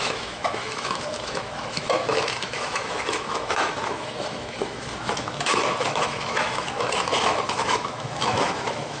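Small cardboard box being handled and folded shut by hand, with scattered light taps, scrapes and rustles of the card flaps and the paper packing inside.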